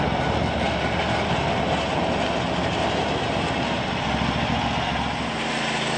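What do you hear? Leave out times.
Portable band sawmill running, its gasoline engine droning steadily as the band blade cuts through a timber beam.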